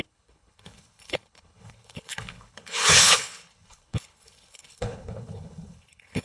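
Handling noise on a wooden workbench: a short rough rubbing rustle about two and a half seconds in, then a knock followed by a brief scrape about four and a half seconds in.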